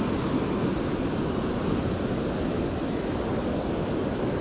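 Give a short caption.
Ocean surf breaking and washing up a sandy beach, a steady heavy rush, with wind rumbling on the microphone.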